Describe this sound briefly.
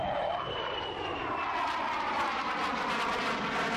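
F/A-18E Super Hornet's twin General Electric F414 jet engines at high power in afterburner, a loud sustained jet sound with crackling.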